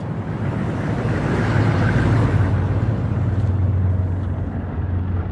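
A motor vehicle's engine rumbling, its noise swelling to a peak about two seconds in and then easing, over a low steady hum.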